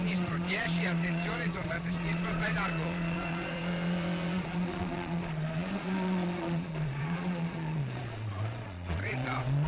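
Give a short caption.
Rally car engine heard from inside the cockpit.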